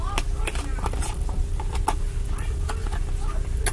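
Tarot cards being handled and laid on a table: a few soft, scattered clicks and snaps over a faint steady room hum.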